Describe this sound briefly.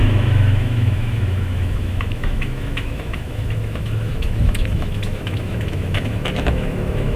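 Small, irregular ticks and light crackles of plastic polarizer film being rubbed down onto LCD glass with a folded tissue pad.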